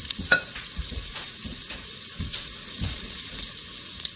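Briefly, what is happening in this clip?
Raw ground-beef meatballs sizzling as they brown in the hot, spray-coated stainless inner pot of an Instant Pot on its sauté setting, with scattered crackles.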